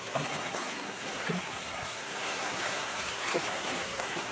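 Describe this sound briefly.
Small waves lapping against a rocky shoreline.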